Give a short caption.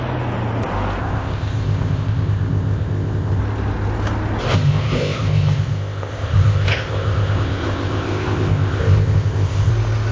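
BMW M6's S85 V10 engine running as the car drives.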